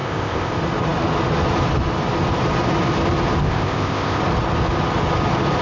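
Steady rumble and rush of an inter-island car ferry under way, heard out on deck: the ship's engine drone with a faint steady hum, and wind buffeting the microphone.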